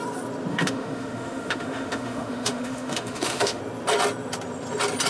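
Irregular light clicks and taps from hands handling cake decorations and the turntable on a steel worktop, loudest a little past the middle and in a quick cluster near the end, over a steady electrical hum.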